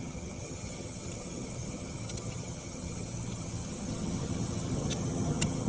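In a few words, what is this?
wrench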